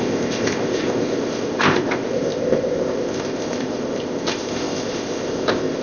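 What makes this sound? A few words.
sliding door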